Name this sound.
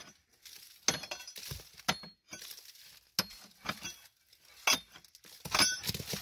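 pickaxe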